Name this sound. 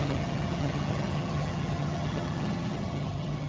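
combine harvester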